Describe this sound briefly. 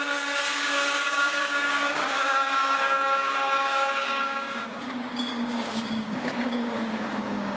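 Indy car engine running in the pit.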